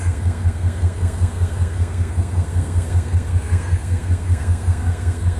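An engine idling with a low, even throb that pulses about five times a second.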